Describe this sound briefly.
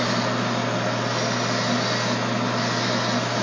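Corded electric hair clippers running with a low, steady buzz as they shave hair close to the scalp.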